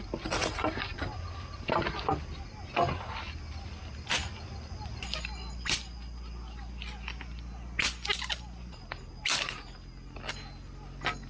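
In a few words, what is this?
knocks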